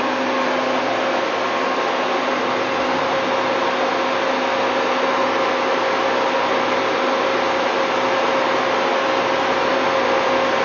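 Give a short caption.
CNC drilling machine running, its spindle drilling into a large metal plate.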